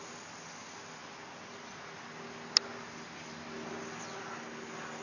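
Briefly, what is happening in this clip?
Steady hum of a distant engine.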